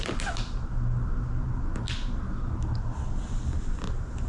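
Sharp ticks and clicks of a small knife and clear paint protection film being handled while the film is trimmed along a car hood's edge: a quick cluster at the start, a louder click about two seconds in, then a few faint ticks. A low steady hum runs underneath.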